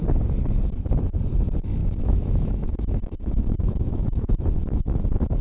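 Loud wind buffeting on a motorcycle rider's camera microphone while riding at road speed, a dense low rumble with brief dropouts.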